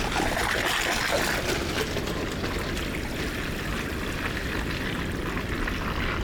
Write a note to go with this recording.
Amble Pier ... pattering waves ... a structure under the pier separates a lagoon from the main stream of water ... incoming waves produce this skipping effect by lapping the metal stancheons ... two fishing boats disrupt the pattern ... then it returns ... recorded using a parabolic reflector ... just fascinated by this ...